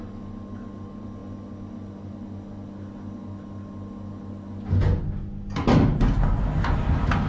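Elevator running with a steady motor hum. About four and a half seconds in comes a clunk, then a second later a louder rattling slide with scattered clicks, typical of the elevator doors working; this is the loudest part.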